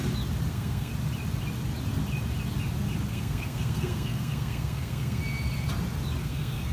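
Birds chirping faintly in quick repeated series over a steady low rumble.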